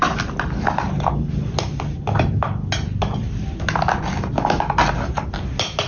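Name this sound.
pet food bowl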